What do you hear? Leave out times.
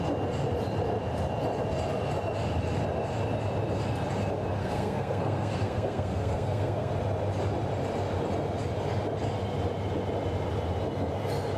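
Hanoi Metro Line 2A train running, heard inside the passenger car: a steady rumble of wheels and running gear with a faint high whine that slowly drops in pitch, and a few light clicks from the track.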